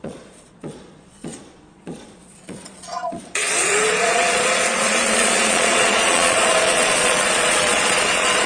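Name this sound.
tile cutter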